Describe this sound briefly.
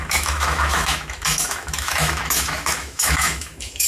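Utility knife cutting open a stiff clear plastic blister pack, the plastic giving irregular crackles and clicks.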